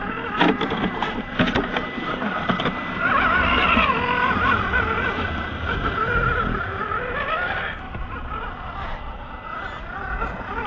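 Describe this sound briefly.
Small electric motor and gear drive of a 1/24-scale FMS FCX24 Mercedes Unimog 421 RC crawler whining, its pitch rising and falling with the throttle, with a few sharp clicks and knocks as it crawls over sand and stones.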